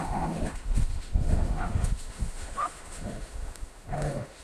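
Two young black Labradors making short, scattered vocalisations while on their leads, with a low rumble underneath.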